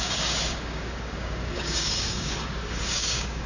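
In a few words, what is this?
barbell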